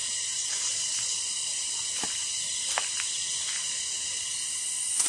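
Steady, high-pitched, unbroken drone of cicadas, with a few faint clicks.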